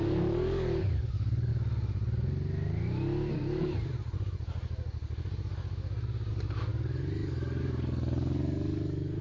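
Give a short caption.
Suzuki V-Strom motorcycle engine running at a low idle.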